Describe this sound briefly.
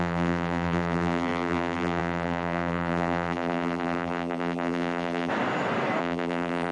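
Airbus A321 jet engines at takeoff power through the takeoff roll.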